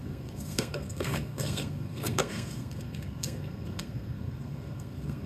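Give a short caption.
Bare toes moving and flexing close to the microphone, making small sharp clicks and rustles.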